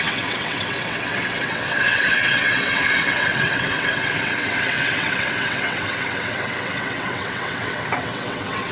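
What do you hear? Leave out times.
Tomato-onion masala sizzling steadily in oil in a pot.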